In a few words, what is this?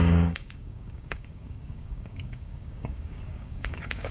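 light aircraft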